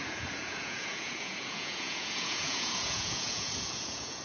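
Ocean surf breaking and washing up the sand, a steady hiss that swells a little past the middle, with wind buffeting the microphone.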